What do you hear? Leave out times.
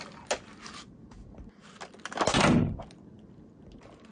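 Die-cast toy cars and a plastic toy carrier truck being handled: a few light clicks.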